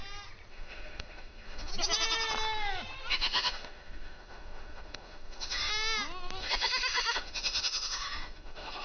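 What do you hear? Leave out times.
Goats bleating over and over, about ten wavering calls.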